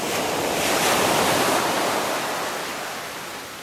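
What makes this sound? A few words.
surf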